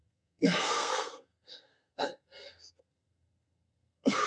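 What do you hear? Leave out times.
A man breathing hard through exercise reps.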